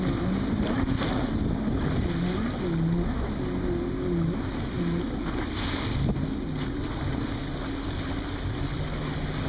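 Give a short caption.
Jet ski engine running, its pitch rising and falling with the throttle, under wind buffeting the microphone and the splash of choppy waves.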